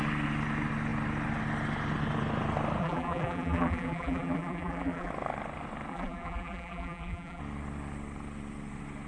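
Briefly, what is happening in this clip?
Air-ambulance helicopter's rotors and turbine engine running as it climbs away after takeoff.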